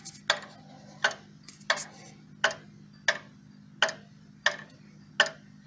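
Sessions banjo wall clock's time-only movement ticking evenly, a little faster than one tick a second, over a faint steady hum. The ticks stop near the end.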